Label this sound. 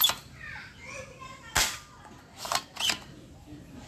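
toy gun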